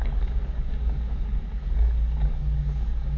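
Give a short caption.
Cab-interior sound of a 2007 Dodge Ram 2500's 5.9-litre Cummins inline-six turbo-diesel driving through the gears of its G56 six-speed manual: a deep rumble.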